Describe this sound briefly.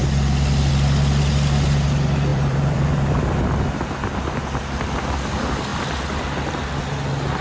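Tractor-trailer's diesel engine pulling uphill with an empty trailer, heard from inside the cab. The engine note changes in steps as the driver works the gears through the curves.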